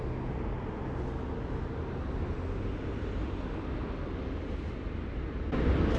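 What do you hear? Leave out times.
City street traffic: a steady low rumble.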